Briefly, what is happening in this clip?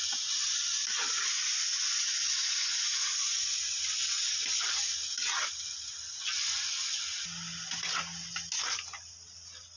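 Marinated pork pieces sizzling in a wok while a metal spatula scrapes and knocks against the pan as they are stirred.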